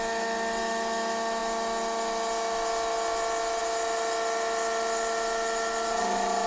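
A small electric toy motor running steadily with a high whine; its tone shifts slightly about six seconds in.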